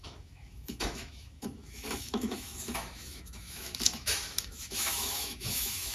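A long strip of painter's tape being laid along a row of wooden dollhouse wall pieces and rubbed down by hand: scattered light taps and rustles, then a longer stretch of rubbing about three and a half seconds in.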